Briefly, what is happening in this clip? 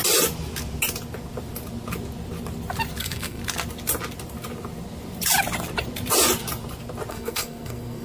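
Small metal phone parts and tools clicking and scraping as they are handled on a silicone repair mat, with a few sharp clicks.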